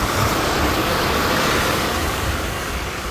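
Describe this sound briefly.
Articulated city bus driving past on a wet road, its motor running and its tyres hissing on the wet surface.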